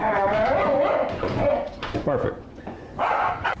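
A dog vocalizing: one drawn-out cry, about a second long, that wavers in pitch, followed by shorter cries near the end.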